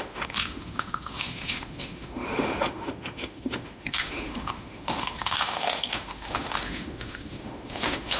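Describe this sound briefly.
Close-miked crunching and chewing of BHC Bburinkle fried chicken, its crisp seasoned coating crackling in irregular bites.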